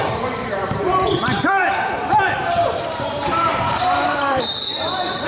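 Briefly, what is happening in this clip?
Basketball game on a hardwood court in a large gym: the ball bouncing, sneakers squeaking and players and spectators calling out, all echoing in the hall.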